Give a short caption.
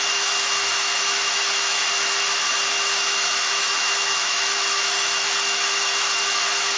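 Vacuum cleaner running steadily: a constant rush of air with a motor whine held at a few fixed pitches, never changing in level.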